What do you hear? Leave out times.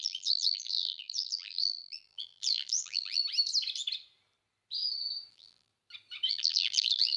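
A grey pintagol, a goldfinch × canary hybrid, singing.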